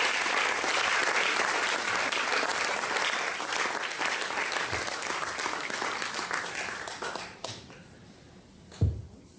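Audience applauding, dying away about seven and a half seconds in; a single low thump follows about a second and a half later.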